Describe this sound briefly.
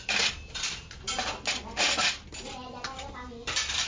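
Irregular metal clanking and scraping as metal tools or parts knock against metal, a handful of sharp strikes, some ringing briefly, over a steady low rumble.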